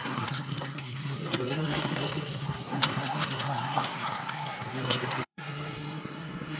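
An engine or motor running steadily with a low hum, with scattered light clicks over it; the sound drops out for a moment about five and a half seconds in.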